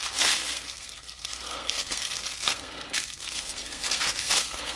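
Plastic bubble wrap crinkling and rustling in irregular flurries as it is handled and pulled off a part by hand.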